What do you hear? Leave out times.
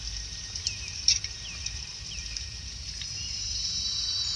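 Night insects chirping in a steady high-pitched drone.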